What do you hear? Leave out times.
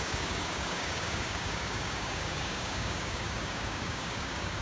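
White water rushing through the spillway gates of a small hydroelectric dam and churning through the river rapids below.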